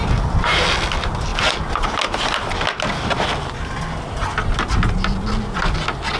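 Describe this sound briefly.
Chrome grille inserts being handled, pressed and rubbed into place on a truck's plastic grille.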